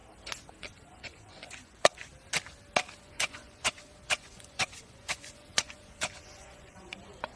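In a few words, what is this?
mortar and pestle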